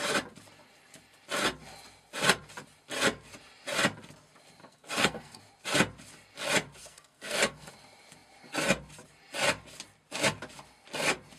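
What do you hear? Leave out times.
A Glock FM 78 knife's steel blade.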